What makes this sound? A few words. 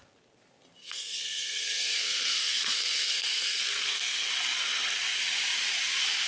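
frying bacon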